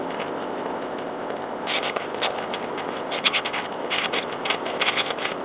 Utena, Lithuania, close to dried leaves
windy winter day. dried, curled up leaves on a branch. small mics close up